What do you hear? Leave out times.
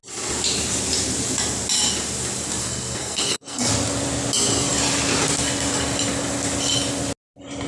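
Potato murukku dough frying in hot oil in a kadhai, with a steady sizzle.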